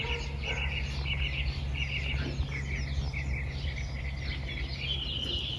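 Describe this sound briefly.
Small birds chirping over and over in short, falling notes over a steady low hum.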